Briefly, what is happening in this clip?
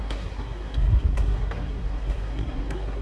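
Badminton rally: racket strings hitting the shuttlecock in sharp, scattered ticks, with a few short squeaks, over a faint steady hall hum.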